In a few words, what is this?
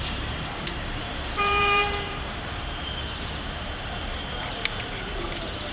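vehicle horn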